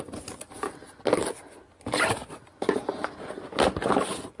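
Cardboard mailing box being opened and the paper packaging inside pulled out and handled: irregular rustling and crinkling in bursts, the loudest near the end.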